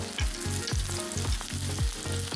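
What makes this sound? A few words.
frying bacon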